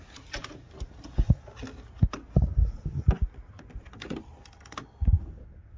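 Hands handling a wiring harness and its split plastic loom in an engine bay: an irregular run of sharp clicks, taps and dull thumps with short gaps.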